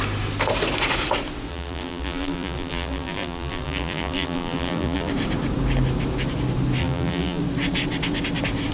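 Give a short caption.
Ranger mini detail blending tool's foam tip rubbing Distress Ink onto colouring-book paper.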